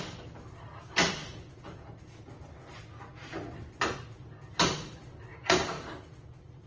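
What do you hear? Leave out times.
A metal tool knocking on the early Ford Bronco's steel body at its damaged rear corner: about six sharp strikes at uneven spacing, each with a short ring, plus a few lighter knocks.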